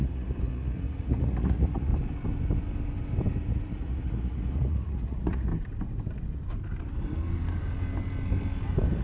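Small boat's outboard motor running steadily under way, with wind on the microphone and a few short knocks.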